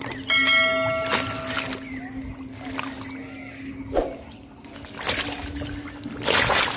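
Hands splashing and squelching in shallow mud and water while grappling a large fish, with the loudest splashing near the end. A steady low hum runs underneath, and a brief bell-like ringing sounds about half a second in.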